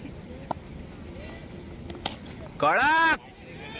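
A tennis ball struck by a cricket bat with a sharp crack about two seconds in, hit for six. A loud, short shout follows, rising and falling in pitch, over the chatter of players.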